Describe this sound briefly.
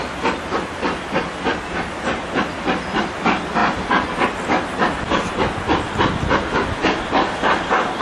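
Steam locomotive hauling a passenger train, its exhaust beating in a steady rapid chuff with steam hissing, working hard with a thick plume of exhaust.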